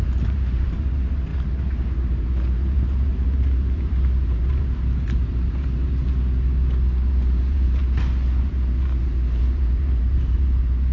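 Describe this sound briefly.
Street ambience dominated by a steady low rumble of road traffic, with a few faint ticks scattered through it.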